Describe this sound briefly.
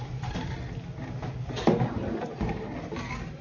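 A ladle stirring a thick curry in a large metal pot, knocking and scraping against the pot's sides.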